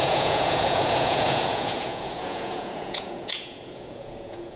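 A loud rushing hiss that fades away over about two seconds, then two sharp airsoft gun shots about half a second apart.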